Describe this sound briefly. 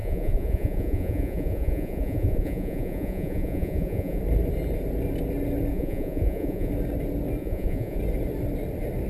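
Car-interior driving noise picked up by a windscreen dashcam: a steady low rumble of engine and tyres on asphalt, with a few brief bumps along the way.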